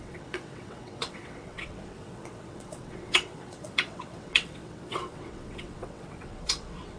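A metal spoon clicking and scraping in a glass bowl of ice cream: about eight short, sharp clicks, loudest in the middle, with quiet eating sounds.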